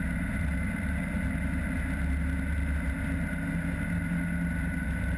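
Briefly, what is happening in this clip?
Motorcycle riding at a steady highway speed: the engine runs evenly under loud, steady wind rush and road noise on the bike-mounted camera's microphone, with no revving or gear changes.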